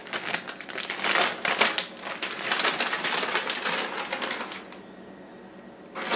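Plastic bag of shredded cheese crinkling and rustling as the cheese is shaken out over a slow cooker, a dense rapid crackle that stops about five seconds in, with another short burst of crinkling near the end.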